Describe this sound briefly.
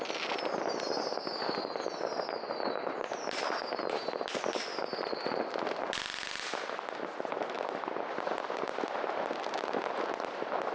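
Midnight New Year's fireworks: a dense, continuous crackle of firecrackers and bangs.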